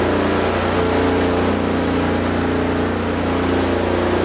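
Jeep Wrangler's 3.6-litre V6 with a newly installed turbo kit, running at a steady idle on its first start after the installation.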